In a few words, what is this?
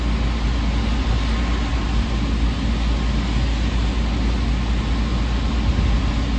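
ship engine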